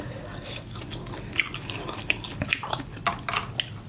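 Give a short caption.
A person chewing and biting mouthfuls of spicy braised monkfish with bean sprouts: a steady run of small sharp crunches and mouth clicks, with a few louder mouth sounds.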